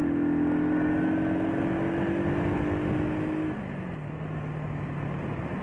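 Shineray Jet 50cc scooter's single-cylinder engine running under throttle, its note slowly rising, then dropping to a lower steady note about three and a half seconds in as the throttle eases. A steady rush of wind and road noise runs underneath.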